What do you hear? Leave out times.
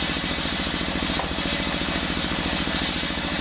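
A stationary single-cylinder diesel engine runs steadily, driving a bench circular saw blade.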